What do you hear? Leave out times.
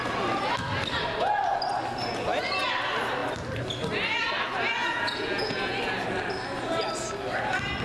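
Basketball bouncing on a hardwood gym floor, with people talking throughout in the echoing hall.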